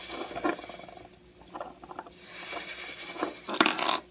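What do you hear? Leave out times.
Three long snake-like 'sss' hisses made by a person voicing a toy snake character, with a few sharp clicks of plastic LEGO pieces being moved on a wooden tabletop.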